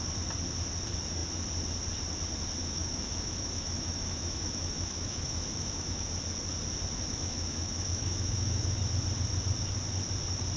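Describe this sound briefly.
Steady, high-pitched chorus of insects, crickets or katydids, running unbroken at one pitch, over a low rumble that swells and fades.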